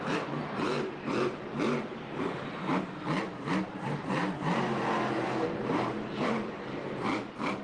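Grave Digger monster truck's engine revving up and down again and again, heard from the arena stands, over a regular pounding about twice a second.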